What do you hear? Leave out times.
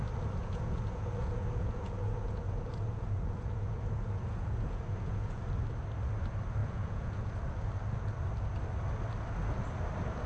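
Steady road traffic noise, a constant heavy low rumble with a hiss of tyres above it and no breaks, heard from a bicycle ride beside highway traffic.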